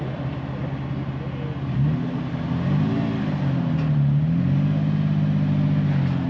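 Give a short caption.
Toyota FJ Cruiser's V6 engine crawling over boulders.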